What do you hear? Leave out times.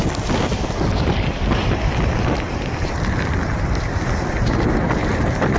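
Heavy wind buffeting the microphone over storm surf, as waves wash over a concrete breakwall and pour off its edge.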